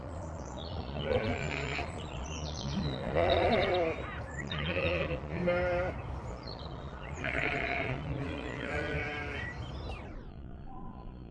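Zwartbles ewes bleating: about six separate wavering calls, the loudest about three and a half seconds in.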